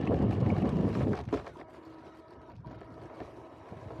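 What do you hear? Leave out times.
RC car driving over loose gravel and dirt.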